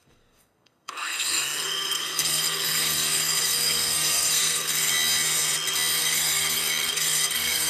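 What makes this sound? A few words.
angle grinder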